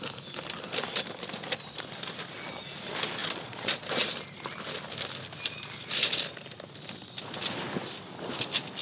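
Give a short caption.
Heavy tent fabric rustling and crumpling as it is pulled from its carry bag and unfolded by hand, in irregular bursts.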